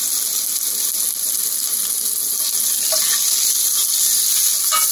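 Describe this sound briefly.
Ginger-garlic paste, green chillies and whole spices (cumin seeds, cloves, bay leaf) sizzling steadily in hot oil in a stainless steel pan. A metal spatula stirs and scrapes the pan now and then.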